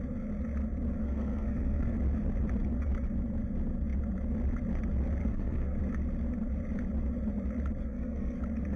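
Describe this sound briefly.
Wind rumbling on a bike-mounted action camera's microphone while cycling, with tyre and road noise.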